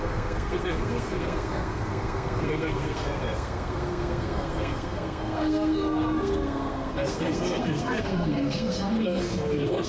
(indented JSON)
{
  "title": "Université Rennes, Rue du Recteur Paul Henry, Rennes, France - Métro Villejean Université",
  "date": "2010-02-02 19:00:00",
  "latitude": "48.12",
  "longitude": "-1.70",
  "altitude": "47",
  "timezone": "Europe/Paris"
}